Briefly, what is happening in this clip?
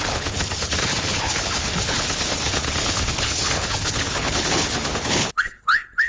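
Sustained battle gunfire: rifles and machine guns firing in a dense, continuous barrage.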